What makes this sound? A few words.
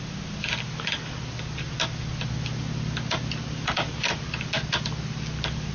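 sandpaper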